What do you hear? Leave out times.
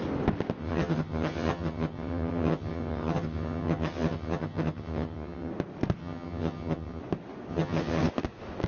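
Aerial fireworks display.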